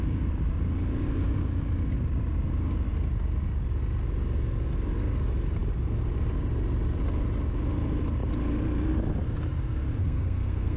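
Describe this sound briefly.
Adventure motorcycle riding along a gravel dirt road: the engine runs steadily under heavy, even wind rumble on the bike-mounted camera's microphone.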